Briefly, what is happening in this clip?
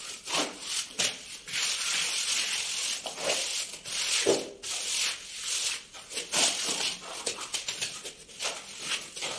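A hand-held tool rubbed and scraped over a fresh cement-plaster wall.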